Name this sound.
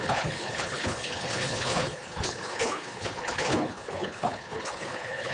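water tap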